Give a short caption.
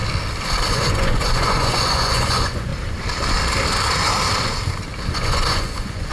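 Skis hissing and scraping over packed snow in a series of turns, rising and falling in swells, over wind rumbling on the camera microphone.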